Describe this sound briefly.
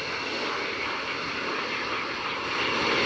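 Several SOKO G-2 Galeb jet trainers flying past in formation, their Rolls-Royce Viper turbojets giving a steady rush with a high whine.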